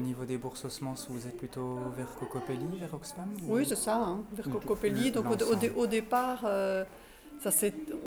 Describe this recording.
In Louvain-La-Neuve, there's a place called sustainable development house. This is a completely free access area where people can find various informations about environmental thematic. Books, workshops, seed, permaculture, there's a wide variety of goals. Completely in the heart of Louvain-La-Neuve, below an amphitheater, this house is a welcoming place. Aline Wauters explains us what is this special place and what can be found there.